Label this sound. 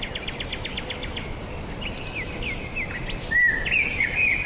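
songbird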